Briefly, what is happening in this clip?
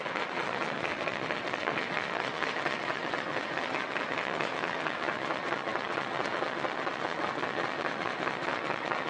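Several Komatsu PC450LC excavators working at once. Their diesel engines run under a dense, continuous clatter of steel buckets and grapples crunching and dragging through broken concrete and rebar.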